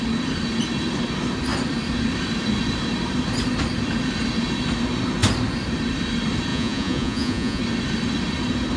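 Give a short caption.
Empty railroad tank cars of an oil train rolling past.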